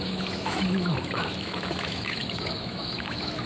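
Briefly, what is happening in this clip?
Water splashing and trickling in short, irregular bursts, over a steady high-pitched drone.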